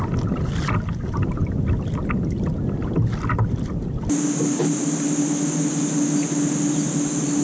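A small boat out on the water: wind buffets the microphone and water knocks and splashes. About halfway this gives way to a steady hum, which cuts off suddenly near the end.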